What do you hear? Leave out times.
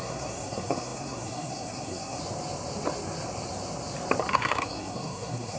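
Crickets chirping steadily.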